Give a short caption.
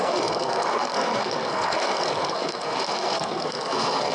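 Passenger trains passing close on a steel arch railway bridge.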